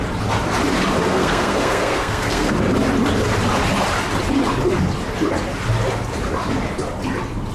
Peyia, Cyprus - Blow Hole, Cyprus
Found this little blow hole in the sea cave systems near the shipwreck of Edro III. There were two fissures to "post" microphones through. This selection is a short segment extracted from a 75 minute recording. I suspended 2 Brady (Primo capsule) mics to within 50 cm of the water surface recording to Olympus LS11. I was entranced by the immediate and immersive experience. The resonance and reverberation within the cave, the subtle and gentle rhythms and splashings with the pedal note of the waves breaking just along the coast. A beautiful location, we sunbathed (17C!) and enjoyed a shimmering, calm sea in that inexplicable winter sunlight.